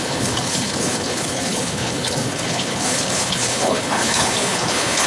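Beaten egg frying in hot oil in a wok: a steady sizzle with scattered crackling pops.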